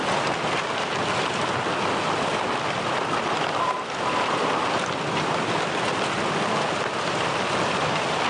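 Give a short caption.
Thin plates of fresh lake ice breaking and stacking against the shore.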